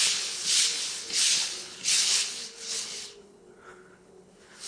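Hand scrubbing brushes rubbed back and forth on a wet stone floor, about one stroke every two-thirds of a second, fading out about three seconds in.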